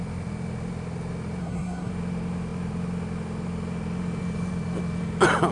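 2012 Yamaha R6's inline-four engine running at a steady engine speed while riding, its pitch holding level. A brief, sharp, loud sound cuts in once near the end.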